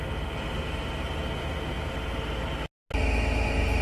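Steady low mechanical hum with a background hiss, cut off abruptly about three seconds in.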